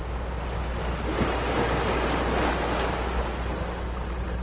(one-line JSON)
{"title": "頭城鎮龜山里, Yilan County - Rocks and waves", "date": "2014-07-29 16:34:00", "description": "Sitting on the rocks, Rocks and waves, Sound of the waves, Very hot weather\nZoom H6+ Rode NT4", "latitude": "24.94", "longitude": "121.89", "timezone": "Asia/Taipei"}